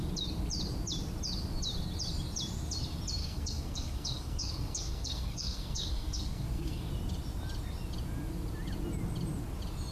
awake of the city. this is a general soundscape of every awake, no surprise: birds.